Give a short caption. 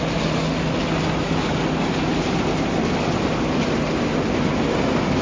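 IMT 577 DV diesel tractor engine running steadily under load, driving a SIP Tornado 80 trailed corn picker through its PTO shaft while picking corn; the engine's hum and the picker's machinery make one even, continuous din.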